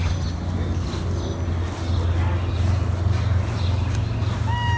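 A steady low hum with a few faint, high, short chirps, likely birds. Near the end a tabby-and-white domestic cat gives a short meow that holds one pitch and then drops.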